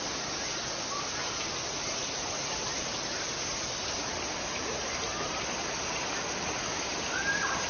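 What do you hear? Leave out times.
Steady rush of water in a large wooden waterwheel's channel.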